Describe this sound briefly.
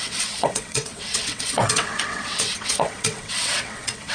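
Oiled paper-towel swab being worked through the steel compression tube of a Crosman Storm XT spring-piston air rifle on a cleaning rod: irregular rubbing and scraping, with a few sharp knocks of the rod against the tube.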